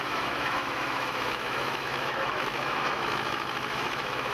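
Tractor diesel engine running steadily under heavy pulling load, hard enough to lift the tractor's front wheels off the ground.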